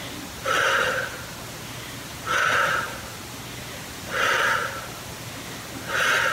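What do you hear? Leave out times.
A woman's breathing.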